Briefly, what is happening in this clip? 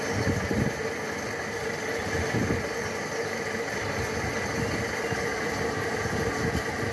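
A steady mechanical hum.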